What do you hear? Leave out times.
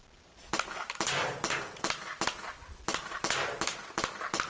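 P22 gas airsoft pistol firing sharp pops.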